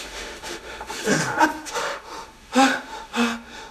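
A person's heavy breathing with short, wordless moans rising and falling in pitch, about one and a half seconds in and again near three seconds, over faint rubbing.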